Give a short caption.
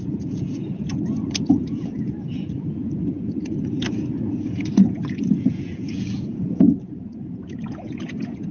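Steady low wash of water around a small wooden outrigger boat.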